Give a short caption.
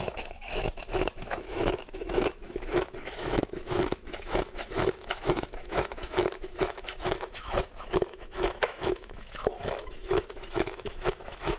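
Crushed ice being bitten and chewed close to the microphone: continuous crunching and crackling.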